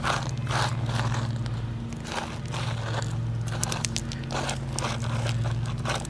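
Gritty scraping and crunching of loose gravel and broken asphalt as it is scooped out of a driveway pothole with gloved hands, in short irregular strokes over a steady low hum.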